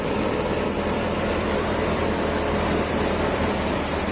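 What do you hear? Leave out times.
Prachi paddy thresher running steadily under load as paddy is fed in, a continuous mechanical drone with a constant low engine hum from the tractor driving it.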